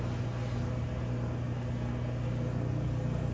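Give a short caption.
Brastemp BWK14 14 kg top-load washing machine in its spin cycle, the drum spinning a load of wet towels.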